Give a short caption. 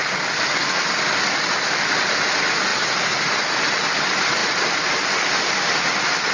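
Long strings of firecrackers going off in an unbroken, dense crackle.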